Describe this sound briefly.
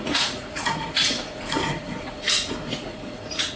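Chopsticks and spoons tapping and clicking against bowls and plates at a meal, a dozen or so scattered light clicks.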